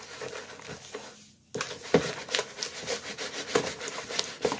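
Wet, sticky slime mixture being kneaded and squished by hand in a plastic bowl. It rustles softly at first, then from about two seconds in gives a quick, irregular run of sticky clicks and smacks.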